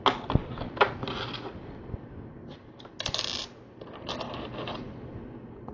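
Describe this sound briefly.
LEGO plastic bricks clicking and clattering against each other as hands pick pieces from a loose pile and press them together: a string of short, sharp clicks with a few brief rattling bursts.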